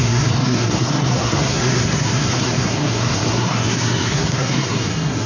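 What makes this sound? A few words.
engine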